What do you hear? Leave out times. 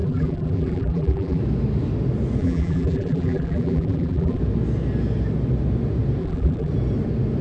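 Steady cabin noise of a jet airliner descending on final approach, heard from a window seat over the wing: a loud, even, low rumble of engine and airflow.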